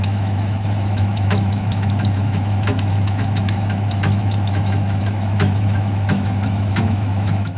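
Food frying in a hot pan: scattered sharp crackles and pops of oil over an even sizzle, with a steady low hum underneath.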